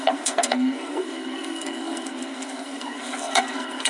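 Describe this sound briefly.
Pine wooden parts clacking and knocking as they are handled and set down on a plywood workbench: irregular sharp clicks, sometimes several close together, over a steady low hum.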